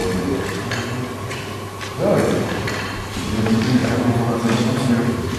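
Indistinct voices of people talking in a large, echoing sports hall, with scattered light clicks and knocks. One louder, rising sound comes about two seconds in.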